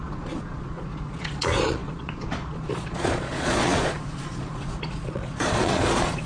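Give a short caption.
Close-miked biting and chewing of a large slab of glazed, braised fatty pork belly. Wet mouth sounds and small clicks, with a few louder bites spread among quieter chewing.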